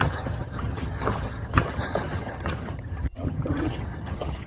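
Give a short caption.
Footsteps of a hiker walking along a rocky dirt trail, with irregular crunching steps over a steady low rumble.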